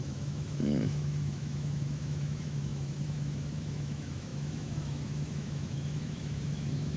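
A steady low motor hum runs in the background, with a short vocal sound about half a second in.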